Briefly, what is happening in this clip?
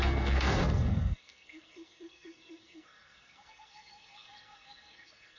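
Dramatic film score swelling with a rising sweep.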